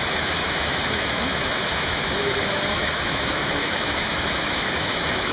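Waterfall running: a steady, even rush of falling water with no breaks.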